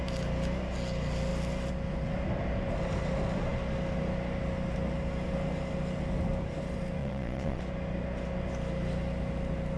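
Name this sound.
engine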